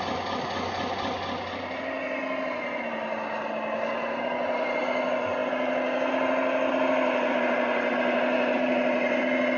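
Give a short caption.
Scale RC wheel loader running with a steady electric motor and gear whine. Its pitch sags and comes back up several times as the drive or hydraulics take load.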